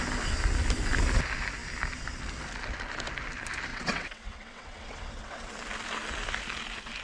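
Riding noise from a helmet camera on a mountain bike: wind buffeting the microphone and tyres rolling over a loose gravel trail, with scattered clicks and rattles from the bike. The noise changes abruptly twice and cuts off suddenly at the end.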